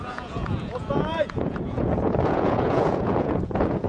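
Voices shouting on an outdoor football pitch, with one rising-and-falling shout about a second in, followed by a jumble of several voices, and wind buffeting the microphone.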